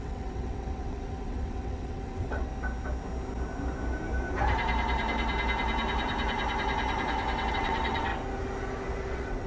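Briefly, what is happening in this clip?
Kingston LC38X160 CNC hollow-spindle lathe running under power, with a steady low hum and a faint steady tone.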